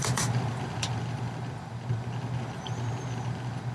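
Clicks from working a computer's keyboard and mouse: a quick run of three or four sharp clicks at the start and a single click about a second in. After that, only a faint steady low hum.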